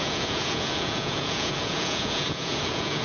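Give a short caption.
Steady machine drone and hiss from industrial steam-ironing equipment: a hose-fed steam iron being worked over a T-shirt on a padded ironing table.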